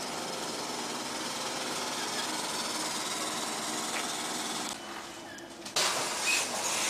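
LAZ-E301A1 articulated trolleybus running close by, a steady mechanical hum and rattle with a faint whine over it. About six seconds in, the sound cuts to the louder noise inside a moving trolleybus, and a chime sounds near the end.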